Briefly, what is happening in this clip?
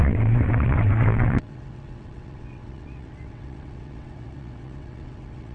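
Boat engines running steadily under way, a low drone with rushing water and wind, heard across several cuts.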